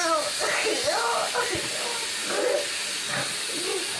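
A person's wordless vocalizing in short bursts over a faucet running into a bathroom sink.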